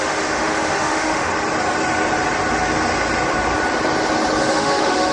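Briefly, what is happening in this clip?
Freight train of tank cars rolling past on the track: a steady rumble of wheels on rail with a held hum over it, slowly growing louder.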